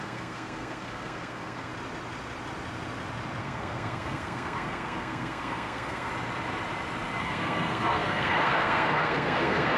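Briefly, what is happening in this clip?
Boeing 737-800's CFM56 turbofan engines running, with a steady noise and a thin high whine.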